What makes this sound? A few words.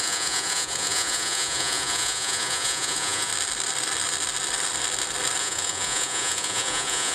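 MIG welder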